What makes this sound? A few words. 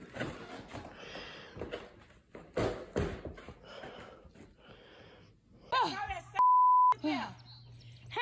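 censor bleep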